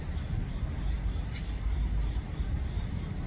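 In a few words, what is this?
ambient rumble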